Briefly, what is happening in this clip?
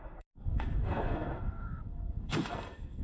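Gunshots from the boar hunt echoing across a mountain valley.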